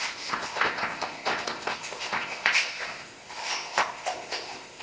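Knife blade scraping and tapping around the inside edge of a loaf tin, loosening a baked loaf: a faint, uneven run of short scrapes, two or three a second.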